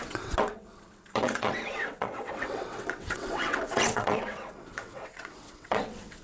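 Handling noise from an LED flood light and its power cable being pulled through the metal mounting bracket: scattered clicks, knocks and rustling, with a few sharper knocks.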